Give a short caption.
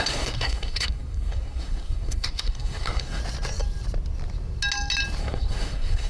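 Fishing tackle being handled as a feeder rod is drawn out of a fabric rod holdall.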